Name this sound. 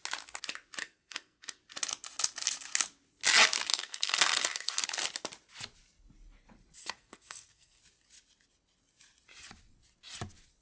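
booster pack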